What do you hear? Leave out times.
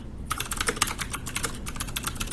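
Fast typing on a Cooler Master MasterKeys S tenkeyless mechanical keyboard with clicky Cherry MX Green switches and PBT keycaps: a rapid stream of key clicks, broken by a few brief pauses.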